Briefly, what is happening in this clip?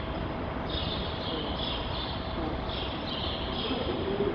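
Steady background noise of an old recording: hiss with a faint steady hum, and soft higher hiss that comes and goes. No distinct event stands out.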